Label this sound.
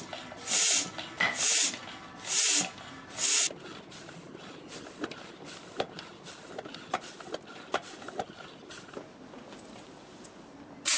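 floor pump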